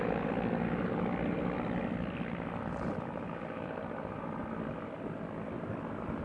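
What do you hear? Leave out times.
Propeller engines of nine de Havilland Tiger Moth biplanes flying overhead in formation, four-cylinder Gipsy Major engines making a steady, layered drone.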